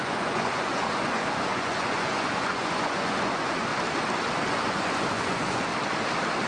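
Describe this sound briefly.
Steady, unbroken rush of water, loud and even in level.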